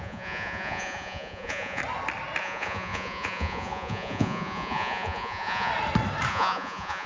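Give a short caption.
Basketball game in a gym: a basketball bouncing on the hardwood court, sneakers squeaking now and then, and voices of players and spectators echoing in the hall.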